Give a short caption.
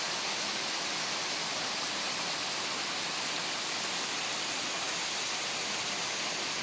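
Small waterfall splashing down onto rocks, a steady rush of falling water that holds an even level throughout.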